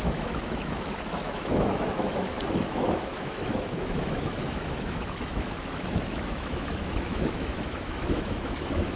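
Steady rain falling, with a low rumble of thunder that swells about one and a half seconds in and again a second later.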